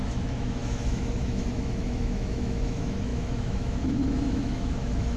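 Steady low mechanical rumble with a constant hum, from machinery running in the background.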